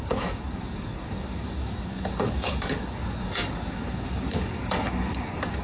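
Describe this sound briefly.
Metal kitchen tongs clicking and clinking against a steel pot and a ceramic plate as boiled okra pods are lifted out of the water: about a dozen sharp, separate clicks over a steady low hum.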